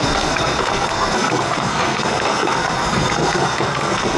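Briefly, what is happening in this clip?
Miniature railway train running past on 7¼-inch gauge track: a steady rattling hiss of wheels on rail, with many sharp, irregular clicks.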